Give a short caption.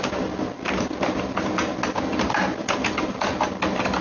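Typing on a computer keyboard: a run of quick, irregular keystrokes.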